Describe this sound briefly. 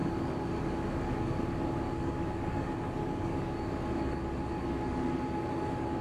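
Berardi ALTS130 C horizontal/vertical machining center running under power: a steady mechanical hum with several constant whining tones, unchanging throughout.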